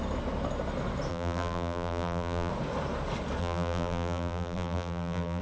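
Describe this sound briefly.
Komatsu D65P bulldozer's diesel engine running steadily.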